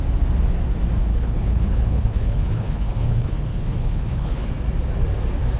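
Busy city street traffic: a loud, steady low rumble of passing buses and cars.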